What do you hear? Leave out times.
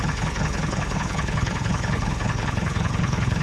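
Vehicle engine idling steadily with an even low hum.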